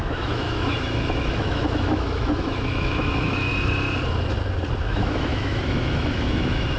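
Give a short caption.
Honda XR150L's single-cylinder four-stroke engine running steadily while the motorcycle is ridden.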